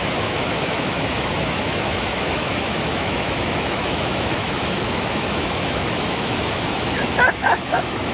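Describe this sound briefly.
Fast mountain river running over boulders: steady rushing of whitewater rapids.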